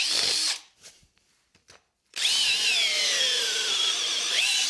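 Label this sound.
drill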